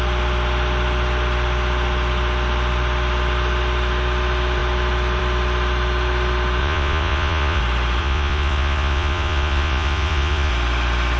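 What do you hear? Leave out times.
Backhoe engine running steadily at a constant speed: an even low drone with a steady whine over it.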